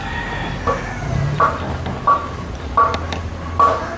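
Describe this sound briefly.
A chicken calling.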